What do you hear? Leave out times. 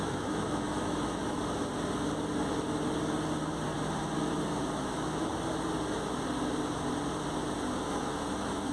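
JCB 803Plus mini excavator's diesel engine running steadily while the machine is driven on its tracks.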